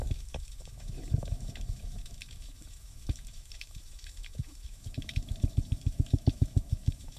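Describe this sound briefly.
Muffled underwater sound heard through a camera housing during a kelp forest dive.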